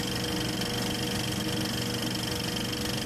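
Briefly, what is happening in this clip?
A steady whirring hum over a hiss, slowly growing fainter.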